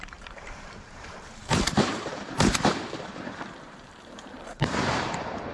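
Shotgun shots at ducks: a loud blast about two seconds in with a smaller one close behind, another close pair just under a second later, and a last blast near five seconds, each trailing a rolling echo.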